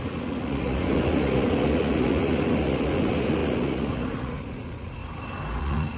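Heavy truck engine working under load, the rumble swelling to a peak about two seconds in and then easing off.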